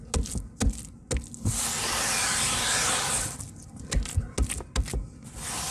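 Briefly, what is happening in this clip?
Hands squeezing and stirring wet red dirt in a plastic bucket: squelching and slopping.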